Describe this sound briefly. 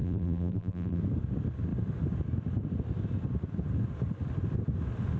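Wind buffeting the phone's microphone: a loud, steady low rumble that flutters rapidly.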